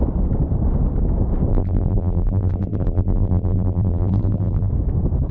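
Wind buffeting the microphone on a moving Harley-Davidson Street Glide, with the bike's V-twin engine running steadily underneath.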